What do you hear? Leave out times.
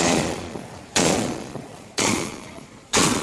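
Mascoli, small gunpowder-charged iron mortars set in a row on the road, going off one after another.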